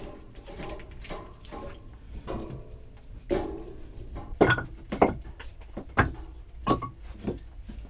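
Irregular knocks and clatters of things being handled and set down in a small room, a few with a short ring.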